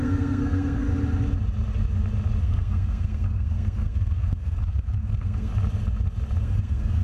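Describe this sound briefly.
Harvest machinery running loud and steady: a combine harvester and tractor engine drone with a steady hum.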